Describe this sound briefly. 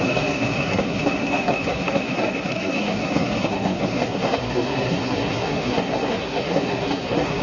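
Class 40 diesel locomotive with its English Electric engine running as it passes.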